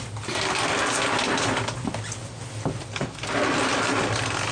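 Plastic cookie packaging being rustled and handled in two spells, each about a second and a half long, with a few sharp clicks between them and a louder click near the end, over a steady low hum.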